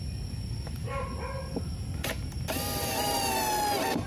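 Cordless drill running in one burst of about a second and a half near the end, its motor whine rising slightly in pitch as it drives a screw through a concealed cabinet hinge into a plywood door. A single click comes shortly before it.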